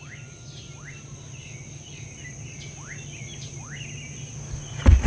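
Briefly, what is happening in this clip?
Nature ambience fading in: a steady high insect drone with birds giving short falling chirps, about five of them.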